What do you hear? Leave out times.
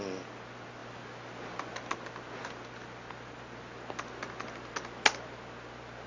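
Laptop keyboard being typed on: scattered soft keystrokes.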